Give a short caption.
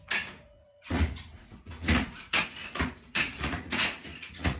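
Honey Badger HB56 demolition fork striking and prying ceramic wall tile.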